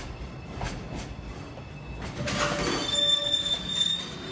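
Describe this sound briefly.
JR Freight container train's wagons rolling slowly past as it arrives, their wheels knocking over rail joints at uneven intervals.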